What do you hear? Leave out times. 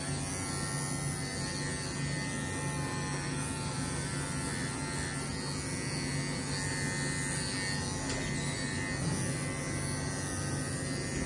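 Cordless electric dog clippers running with a steady buzzing hum as they are worked through a Scottish terrier's coat on the head and neck.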